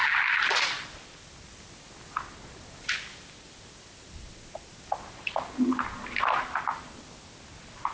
Mont-Saint-Guibert, Belgique - Earthworms eating
On the all-animals-eating collection, this strange recording is about earthworms. These are earthworms eating. There's normally no noise or quite nothing with earthworm, but I was completely atracted to disclose their secret life. So, to succeed, I made a strategy. I buried two adjoined contact microphones in a very packed mold. Around the microphones, I disposed a layer of coffee ground, as I know earthworm love wet and cold coffee ground. It was a trap and a gift to them, in aim to attract them near the microphones. I deposited three nervous earthworm on the summit of a jam jar. I let them dig in the mold. They immediatly plunged near the coffee and eat it. It makes this extremely strange sound.
On this recording, I made no alteration, but in fact I really can't explain why it makes these kind of noises. Perhaps ground small collapses and crushing is a kind of important thing in a earthworm existence.